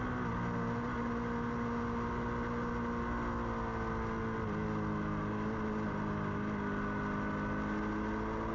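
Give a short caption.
Ducati Panigale 899's Superquadro V-twin running hard on track, recorded onboard with wind rush over it. The engine note swells and falls gently through the corners.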